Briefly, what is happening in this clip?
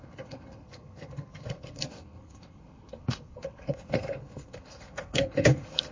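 Hands handling circuit boards and their wiring inside an opened NX Audio Proton RX-5000 power amplifier: scattered light clicks and rustles.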